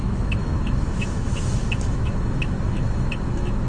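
A car's turn-signal indicator ticking steadily, several ticks a second, while the car waits to turn left. Under it runs the low, steady hum of the car idling in the cabin.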